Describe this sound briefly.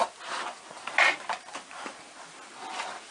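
A small wooden baseboard being handled and turned over on a table.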